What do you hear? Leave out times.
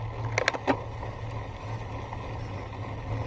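Cyclocross bike being ridden over rough ground.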